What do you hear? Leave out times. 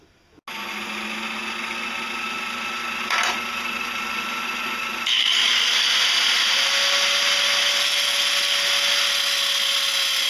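Angle grinder running against a steel tube that is turning in a small metal lathe, grinding the tube's surface.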